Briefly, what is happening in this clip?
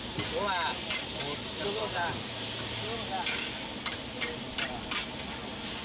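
Rice noodles sizzling steadily in a large hot iron wok, with a metal spatula scraping and clacking against the pan again and again as they are stir-fried.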